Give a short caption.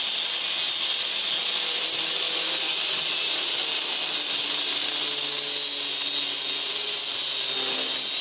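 Angle grinder running steadily with its disc cutting into the steel lip of a trailer ball coupler, a continuous hissing grind of abrasive disc on metal. The coupler's lip is being trimmed back so it will fit over the ball without hitting the tractor frame.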